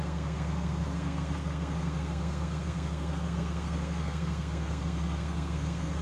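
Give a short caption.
Hitachi Zaxis 210F-5G excavator's diesel engine idling, a steady low hum that does not change.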